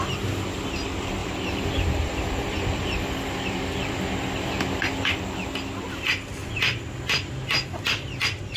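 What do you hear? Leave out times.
Hammer striking wood.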